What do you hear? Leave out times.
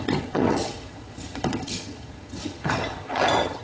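Knocks and clatter of tools and objects being handled on a wooden workbench.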